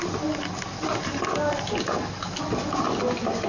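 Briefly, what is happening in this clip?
Greyhound gnawing and mouthing a cling-film tube with biscuits inside: irregular clicks, crackles and knocks of teeth on the tube.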